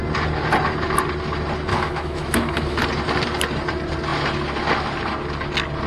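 Gyrotrac 500HF forestry mulcher on a CAT 289D3 compact track loader running steadily, its cutter drum shredding thick brush with frequent sharp cracks and splintering of wood over the engine and hydraulic drone.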